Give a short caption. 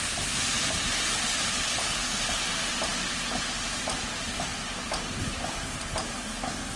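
Standing class 52 steam locomotive letting off steam.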